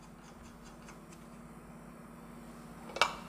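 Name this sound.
hub puller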